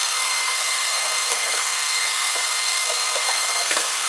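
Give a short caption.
Shop vacuum running steadily, a rush of air with a constant high whine, with scattered clicks and knocks as the nozzle is worked around the car.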